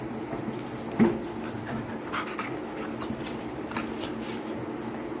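A dog gives one short, loud bark about half a second in, followed by a few light clicks and knocks, over a steady low hum.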